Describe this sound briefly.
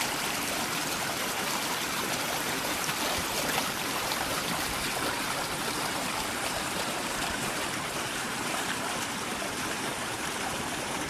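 Mountain stream rushing over rocks and small cascades, a steady even rush of water.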